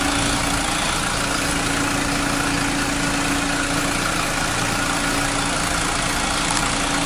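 2016 Honda Civic EX's four-cylinder engine idling steadily, a constant hum with one clear steady tone. The sound cuts off abruptly near the end.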